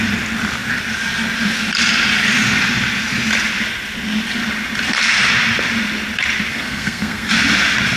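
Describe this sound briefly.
Ice hockey play: a steady hiss of skates on the ice, broken by sharp knocks of sticks and puck, about six in all.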